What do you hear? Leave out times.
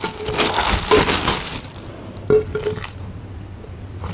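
Cardboard box and plastic wrapping rustling and crinkling in the hands as a flat, notebook-style water bottle is unpacked.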